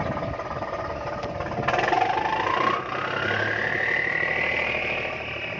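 Cummins 750-horsepower diesel of a fishing trawler revving up under load. Its note jumps louder about one and a half seconds in, then a whine climbs steadily in pitch as the engine picks up speed.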